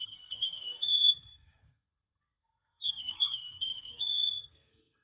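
A flamboyan (Horsfield's babbler) singing two loud phrases of quick, clear whistled notes that slur downward. Each phrase lasts about a second and a half and ends on a held note, with a pause of about a second and a half between them.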